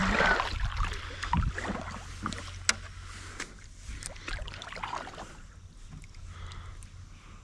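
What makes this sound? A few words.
water splashing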